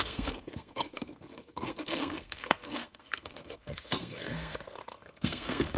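A cardboard shipping box and plastic wrap being handled as a laptop is unpacked: irregular rustling, crinkling and tearing, with scrapes and a few sharp knocks.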